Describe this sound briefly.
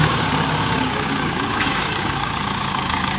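Ford 7740 tractor's diesel engine running under load as it pulls a three-disc plough through hard, dry soil, its pitch rising and falling a little.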